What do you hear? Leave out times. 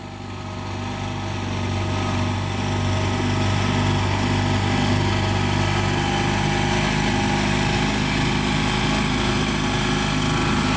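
25-horsepower outboard motor pushing a small boat along at a steady speed.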